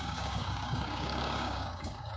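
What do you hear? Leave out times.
Diesel tractor engine running under load as its front-end loader digs into dry soil and raises the bucket. The engine note rises and falls with the work, with a few short knocks.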